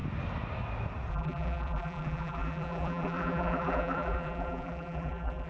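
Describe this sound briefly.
Twin rear-mounted turbofan engines of a regional jet at high power on its takeoff roll.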